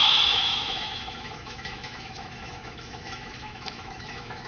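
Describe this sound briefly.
Fisher-Price Trackmaster motorized toy engine (Spencer) whirring down to a stop.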